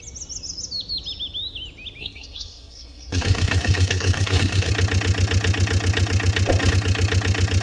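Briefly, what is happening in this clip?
An engine running with a regular rapid firing beat, cut into several segments.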